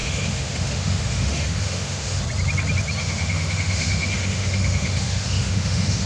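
Steady low rumble of background noise. A rapid high trill of about eight ticks a second runs from about two to four and a half seconds in, with a few faint short chirps near the start.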